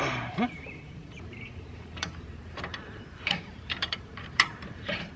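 Channel-lock pliers clicking and scraping on the metal of a Bobcat T650's female flat-face hydraulic quick coupler as it is worked loose for removal: a string of irregular sharp metal clicks and knocks, the loudest just after the start and about four and a half seconds in.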